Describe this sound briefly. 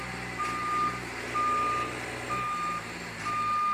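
Prinoth Bison snow groomer's diesel engine running and changing with load as it manoeuvres.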